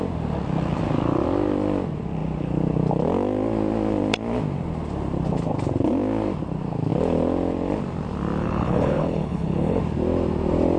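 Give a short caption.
Dirt bike engine revving up and down constantly as the throttle is opened and closed between corners, heard close up from a helmet camera.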